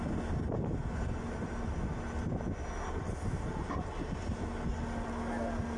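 Excavator's diesel engine running with a steady low rumble and scattered knocks. A steady hum joins in about four and a half seconds in and stops at a sharp knock a second later.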